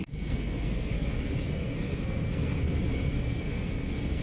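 Steady low rumble of engine and road noise inside a moving car's cabin, with one brief dip just after the start.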